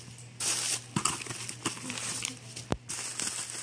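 Packaging rustling and crinkling as a cardboard box is opened and the bubble wrap inside is handled, in irregular bursts, with one sharp click about three seconds in.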